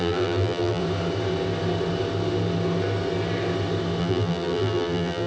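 Oil-fired industrial container washer running, a loud, steady mechanical drone with a low hum.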